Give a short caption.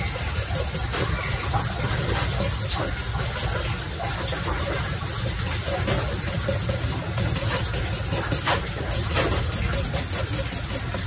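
Charcoal stick scratching and rubbing on drawing paper as dark patches are put down for the background, with scattered small taps. A steady low hum runs underneath.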